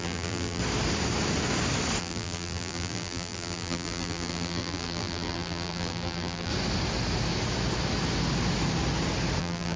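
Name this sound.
road traffic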